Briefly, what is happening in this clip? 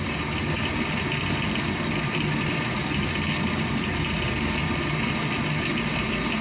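Small balls in a water-filled volcano lamp tapping on the base of the tank: a faint, rhythmic, continuous patter of fine clicks.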